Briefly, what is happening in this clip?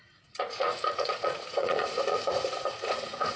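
Sliced onions frying in hot oil in a metal pot.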